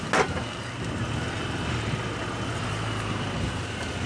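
Open safari vehicle's engine running with a low, steady hum as it drives slowly along a dirt track. A single sharp click sounds about a third of a second in.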